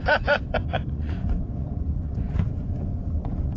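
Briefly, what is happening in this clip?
Steady low wind rumble on the camera microphone.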